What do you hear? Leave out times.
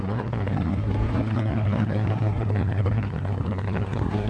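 Multirotor drone hovering, heard from on board: a steady propeller hum under wind rushing over the microphone.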